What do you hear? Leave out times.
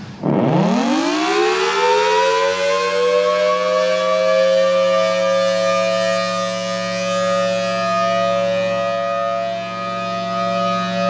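Federal Signal Thunderbolt 1000AT outdoor warning siren starting up and sounding its steady alert tone.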